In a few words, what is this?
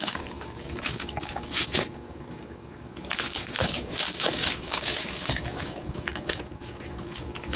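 plastic wrap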